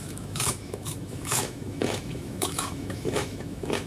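Close-miked chewing of a crisp mouthful, with about eight sharp crunches spaced unevenly across a few seconds.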